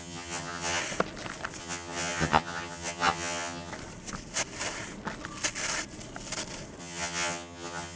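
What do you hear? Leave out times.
Soft sand-cement chunks crumbled by gloved hands, with crumbs and dry grains falling into the bowl. A steady run of many small, irregular crackles and gritty crunches.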